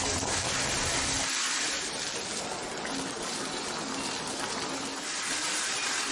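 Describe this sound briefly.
Broth boiling hard in an electric hotpot, with meat sizzling on the grill plate beside it: a dense, steady bubbling hiss.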